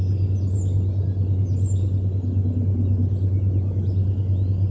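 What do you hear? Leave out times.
A bird chirping.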